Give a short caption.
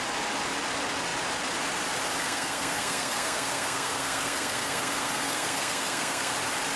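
EP09 electric locomotive standing at the platform with its cooling blowers running.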